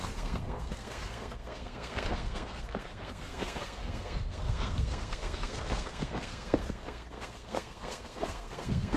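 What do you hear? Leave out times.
A ridden horse moving over dirt and through scrub: irregular hoof knocks and brush scraping, with a steady low rumble of wind and movement on the horse-mounted microphone.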